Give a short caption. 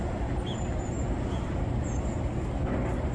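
Steady low outdoor rumble throughout, with faint short high chirps here and there.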